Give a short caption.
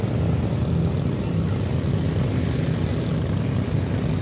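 Wind buffeting the microphone: a steady low rumble.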